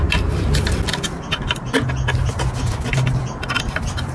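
Light scattered clicks and taps of a sewing machine's top cover parts being pressed into place by gloved hands on the metal machine head, with one sharper click about two seconds in.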